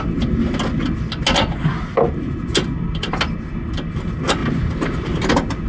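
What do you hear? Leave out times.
Irregular sharp clicks and light metallic clinks of hand tools, needle-nose pliers working a hose clamp on a hydraulic line fitting, a dozen or more scattered through, over a low steady hum.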